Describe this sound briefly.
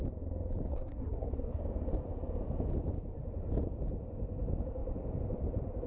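Yamaha XT660Z Ténéré's single-cylinder engine running steadily at low road speed, a constant low hum, with a few faint clicks scattered through.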